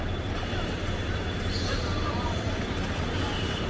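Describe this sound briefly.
Steady low hum of a KTX high-speed train standing at the platform, with the voices and footsteps of passengers walking along it.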